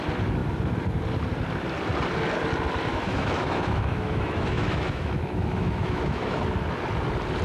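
Wind buffeting the microphone over the steady drone of a jet ski engine running on the water.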